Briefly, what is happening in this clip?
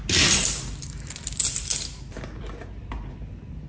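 Handling and opening a reed diffuser's cardboard box: scattered cardboard and paper rustles, scrapes and small knocks on a table.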